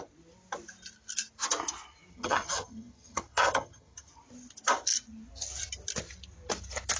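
Irregular clicks, knocks and light metallic clatter of tools being handled. A low steady rumble runs under the second half.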